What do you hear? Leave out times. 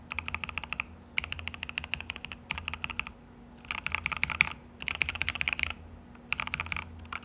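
Typing on a KBD67 Lite R2 mechanical keyboard with Tecware Pearl Teal linear switches on a polycarbonate plate: fast runs of keystroke clacks in bursts, with a few short pauses.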